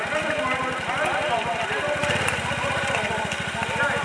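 Quad bike (ATV) engine idling with a steady, rapid putter, with voices talking over it.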